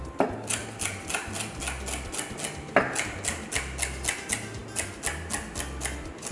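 Chef's knife chopping celery on an end-grain wooden cutting board: a steady run of knife strikes on the wood, about three a second, starting about half a second in, with one louder knock near the middle.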